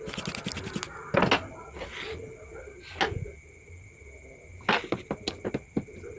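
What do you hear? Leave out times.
Irregular sharp clicks and knocks.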